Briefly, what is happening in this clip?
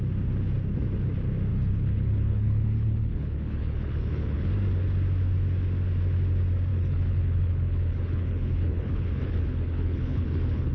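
Honda Talon 1000R side-by-side's parallel-twin engine running while driving.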